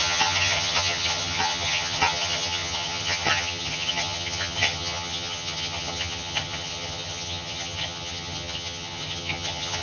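Chopped green chillies and garlic sizzling in hot oil in a kadai, with scattered crackling pops. The sizzle is loudest at the start and slowly settles.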